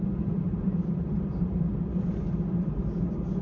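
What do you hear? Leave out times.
Steady low hum of an Airbus A320's jet engines at taxi thrust, heard from inside the passenger cabin, holding an even level with a few faint clicks and rattles.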